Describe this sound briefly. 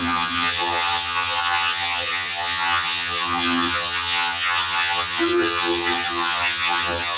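Water running down a ribbed stone wall fountain and splashing into a small pond below: a steady hiss of falling water that does not change.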